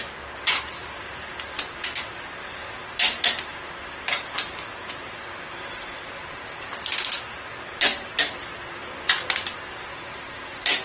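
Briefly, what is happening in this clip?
Ratcheting torque wrench on the cylinder head bolts of a big-block Chevy 454.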